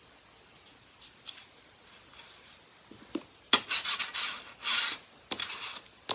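Cardstock being rubbed flat with a bone folder: faint paper rustling, then from about halfway through a run of quick scraping strokes across the card.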